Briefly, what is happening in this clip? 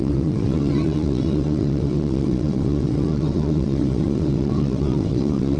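Steady low drone inside an airliner cabin in flight: engine and airflow noise, even and unchanging, with faint voices of other passengers.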